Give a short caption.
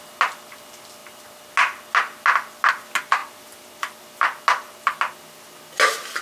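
A spoon scraping and tapping against a plastic food processor bowl and plastic ice cube trays: irregular clicks and knocks in clusters, with short pauses between.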